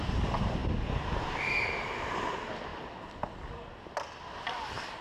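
Ice hockey play heard from a skater-mounted camera: a rushing noise from skating and air movement for the first couple of seconds, fading as play slows, then two sharp knocks, about three and a half and four seconds in.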